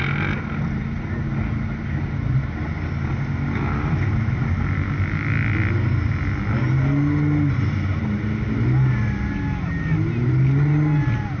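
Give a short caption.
Distant pickup truck engines running and revving in a mud pit.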